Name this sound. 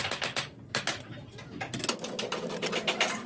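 glass cutter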